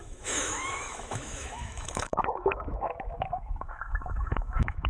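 Lake water sloshing and splashing around a waterproof camera held at the surface. About two seconds in, the camera dips under and the sound turns muffled, with underwater gurgling and scattered clicks.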